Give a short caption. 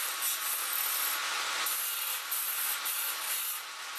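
Hand-held turning chisel cutting a spinning wooden spindle on a wood lathe: a steady, rasping hiss of the blade peeling off shavings.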